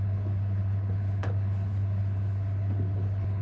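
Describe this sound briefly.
A steady low hum, with a few sharp taps of a knife blade on a wooden cutting board as vegetables are cut.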